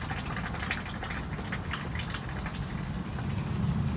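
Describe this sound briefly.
Light rain: scattered raindrops ticking and dripping irregularly, over a steady low background hum.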